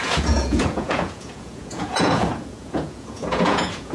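A few scattered light knocks and rustles of things being handled, the sharpest knock about two seconds in.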